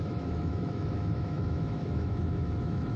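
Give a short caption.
Boeing 777-300ER's GE90 turbofan engines at takeoff thrust, heard from inside the cabin through the takeoff run and into the climb.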